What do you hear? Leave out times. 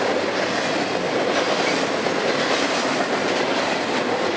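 Double-stack intermodal container cars of a freight train rolling past: a steady rumble of steel wheels on rail with a rhythmic clickety-clack as the wheels cross rail joints.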